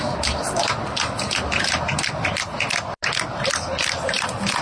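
A rapid, uneven series of sharp clicks, about three to four a second, with a brief break about three seconds in.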